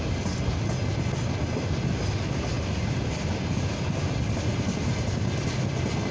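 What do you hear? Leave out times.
Tank wagons of a slow freight train rolling past close by: a steady rumble and rattle of steel wheels on the rails, with a few faint knocks.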